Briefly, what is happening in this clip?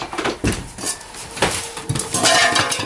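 Knocks and clatters of old wooden boards, a window frame and loose objects being handled and moved.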